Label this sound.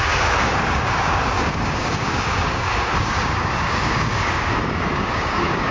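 jet engine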